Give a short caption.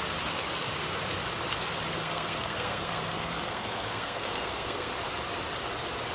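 Light rain falling: a steady hiss with scattered drips ticking now and then.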